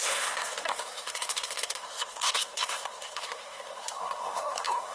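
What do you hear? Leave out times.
Plastic pet-door frame pieces and a cardboard box being handled on a screen door.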